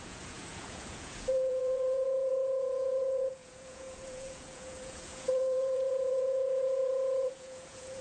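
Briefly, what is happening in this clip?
Two long, steady, mid-pitched tones over a background hiss.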